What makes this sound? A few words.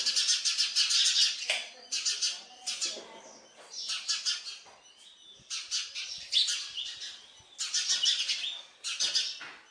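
house sparrow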